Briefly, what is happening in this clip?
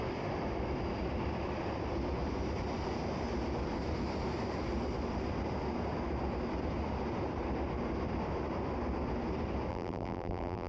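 Tokaido Shinkansen N700-series bullet train pulling out of the platform and gathering speed, the steady running noise of its cars and wheels on the rails as they pass close by.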